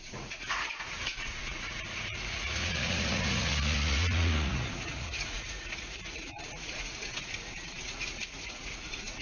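A steady hiss of chopped kokoreç frying on a flat steel griddle, with a few sharp knocks of metal utensils. About two and a half seconds in, a motor vehicle's engine swells past, rising and then falling in pitch, the loudest sound for about two seconds.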